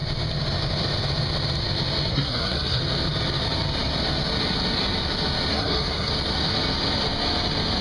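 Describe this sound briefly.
Single-engine propeller airplane's engine and spinning propeller, heard from inside the cockpit: a loud, steady drone with a faint whine over it while the plane taxis and lines up on the runway.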